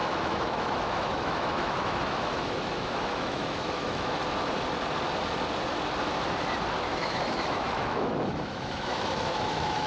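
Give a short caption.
Racing kart engine running hard at speed, its pitch dipping as the driver lifts for corners and climbing again on the throttle.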